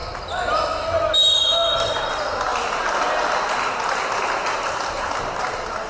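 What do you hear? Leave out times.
Basketball bouncing on a hardwood gym floor during a game, the dribbles coming in runs of low thumps. Crowd chatter carries through the gym, with a few short, sharp high sounds.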